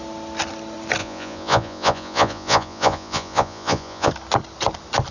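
Chef's knife chopping walnuts on a wooden cutting board: sharp knocks of the blade on the board, a few at first, then a steady run of about three a second from about a second in.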